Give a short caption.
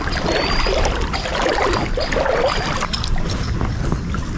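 River water sloshing and splashing in irregular bursts.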